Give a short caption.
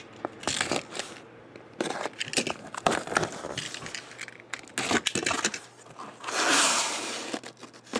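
Packing tape on a cardboard shipping case being slit and torn open, with cardboard scraping, rustling and knocking as the flaps are handled.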